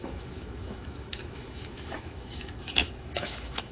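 Trading cards being set down and slid on a tabletop: a few faint, scattered clicks and taps, the clearest about three seconds in.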